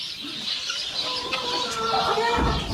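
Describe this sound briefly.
Barnyard chickens clucking on and off.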